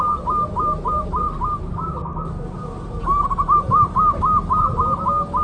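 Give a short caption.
Zebra doves (perkutut) calling: fast runs of short repeated cooing notes, with slower, lower gliding coos over them, the calls coming in bursts with short breaks.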